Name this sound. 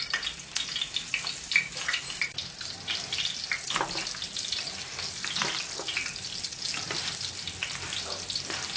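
wood stove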